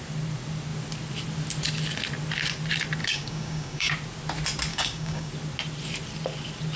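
Light clicks and ticks as a small glitter bottle's cap is twisted open and a wooden stick scrapes and taps inside the bottle to scoop out the glitter. The clicks come in a quick irregular run through the middle, over a faint steady low hum.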